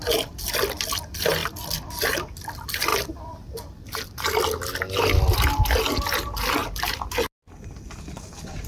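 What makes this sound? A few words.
hand milking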